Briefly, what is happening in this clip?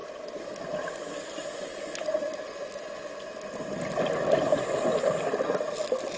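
Underwater sound of a scuba diver's exhaled bubbles gurgling past the camera in three long rushes, over steady background water noise with scattered sharp clicks.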